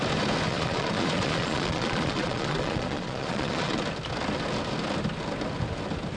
Soundscapes > Nature
Light rainfall hitting a window, subtle and soft ambience.
drops, ambience, weather, wet, light, rain, soft, window